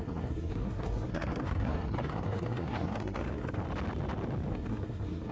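Wind buffeting the microphone over a Yamaha RX-135's two-stroke single-cylinder engine, which runs steadily as the motorcycle cruises at about 30–35 km/h.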